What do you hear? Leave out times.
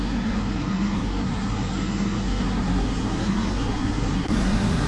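Construction-site machinery engines running steadily at a constant pitch.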